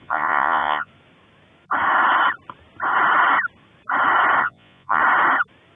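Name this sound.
barn owl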